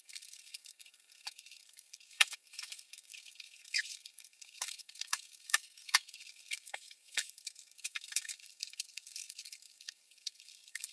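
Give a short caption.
Vinyl seat upholstery rustling, crinkling and squeaking as it is pulled and stretched down over the foam of a truck bench-seat bottom.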